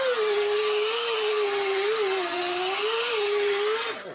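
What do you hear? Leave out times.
Rotary buffer with a foam pad spinning against a car's clear coat, polishing it with a fine-cut cleaner compound; its motor whine wavers up and down in pitch as the pad is pressed and moved over the paint.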